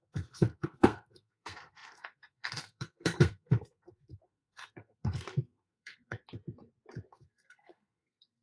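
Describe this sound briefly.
Plastic LEGO pieces being handled and pressed together.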